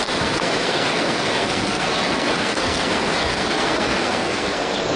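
Small stream running high after heavy rain, a steady rush of flowing water, with a few faint footsteps on the leafy bank.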